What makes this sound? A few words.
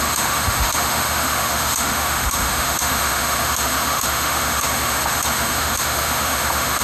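hand tool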